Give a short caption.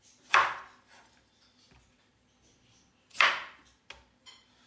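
Chef's knife slicing beets on a bamboo cutting board: about eight separate cuts, each ending in a sharp knock of the blade on the wood.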